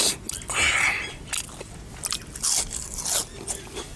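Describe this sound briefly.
A man biting and chewing crisp fried street snacks close to a clip-on microphone. Sharp crunches come one after another.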